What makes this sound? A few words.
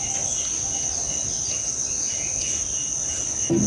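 insects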